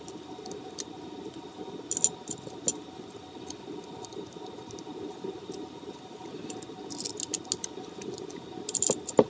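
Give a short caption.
Scattered small clicks and light rattles of a plastic 80 mm fan frame, its filter guards and small metal M3 screws and standoffs being handled and fitted together by hand.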